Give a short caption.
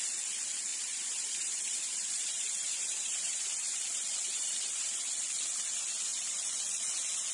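Water of a small waterfall cascading over rock ledges and splashing onto the rocks below, a steady rush of falling water.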